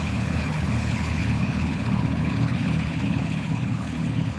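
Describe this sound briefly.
Massey Ferguson 9980 self-propelled windrower running steadily as it cuts Sudan grass, with a constant engine drone and a higher whine over it. It grows louder as the machine passes close.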